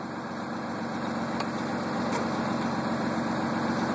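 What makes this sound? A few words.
tractor engine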